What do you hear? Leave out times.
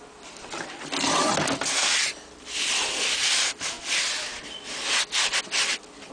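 A hand rubbing and handling the black covering of an HMV Model 102 portable gramophone's case, in irregular swishing strokes.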